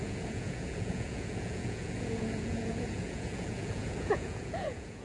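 Steady rushing noise of a swollen river flowing past. About three and a half seconds in, a brief sharp squeak falling in pitch is followed by a short faint chirp. The sound fades out near the end.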